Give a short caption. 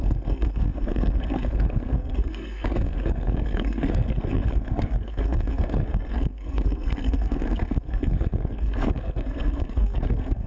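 Loud wind rush buffeting the microphone, mixed with the jolting rattle of riding fast down a bumpy dirt trail.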